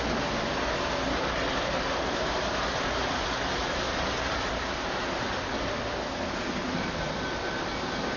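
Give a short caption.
O gauge model trains running on the layout's three-rail metal track: a steady, even running noise of wheels and motors on rail.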